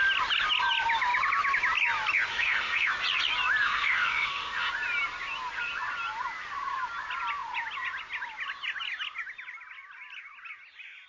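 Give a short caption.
A dense chorus of many wild birds singing at once, a dawn chorus of overlapping chirps, trills and whistles.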